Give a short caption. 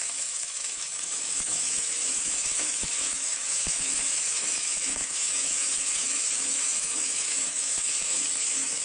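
Sliced okra going into hot oil in an iron kadai.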